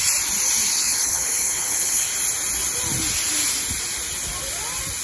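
Steady hiss of steam blowing from the open cylinder drain cocks of the JNR Class C62 steam locomotive C62 2, easing slightly toward the end.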